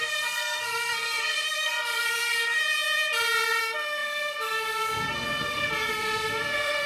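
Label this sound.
siren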